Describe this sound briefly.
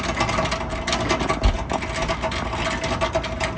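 Tucher & Walther T 731 tin-toy shipyard's mechanism running, its linkages and moving worker figures clattering in a fast, steady rattle over a steady whirring note. The drive pulley is being turned by hand.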